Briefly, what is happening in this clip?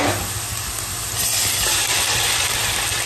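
Chopped onions, green chillies and curry leaves sizzling steadily in hot oil in an aluminium pan.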